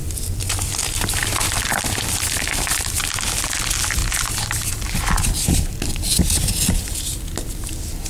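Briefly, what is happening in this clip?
Chunks of gym chalk crushed and squeezed by hand in a plastic bowl of loose chalk powder: irregular crumbling crunches and crackles, with a few louder sharp cracks.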